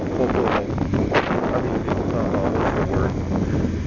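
Wind rushing over the microphone on top of a steady low vehicle drone, as from a moving vehicle.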